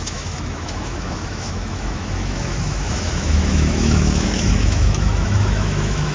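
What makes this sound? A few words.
car engine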